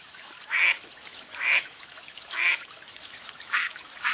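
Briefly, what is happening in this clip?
Mallard duck quacking in runs of short, evenly spaced quacks.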